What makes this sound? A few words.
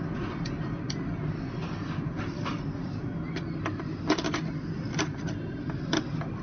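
Lego bricks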